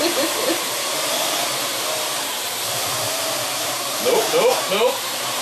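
Parrot AR.Drone quadcopter hovering and manoeuvring, its four electric rotors giving a steady high whir.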